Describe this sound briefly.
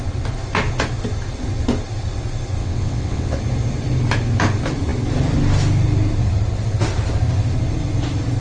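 Irregular sharp slaps and taps of dough being handled and a metal dough scraper knocking on a floured wooden bench, over a steady low machine hum.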